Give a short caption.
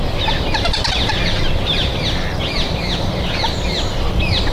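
Waterbirds calling on a lake.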